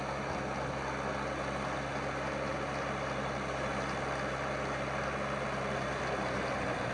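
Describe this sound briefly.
Shibaura V52F tractor's 52-horsepower four-cylinder diesel engine running steadily under load as it pulls a rotary tiller through flooded paddy mud.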